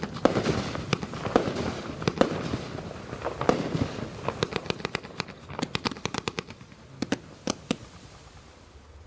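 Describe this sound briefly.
A 238-shot compound firework cake firing, its shots launching and bursting in quick succession.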